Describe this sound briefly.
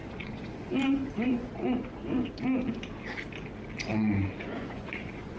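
Short closed-mouth "mmm" hums of enjoyment from a person chewing food.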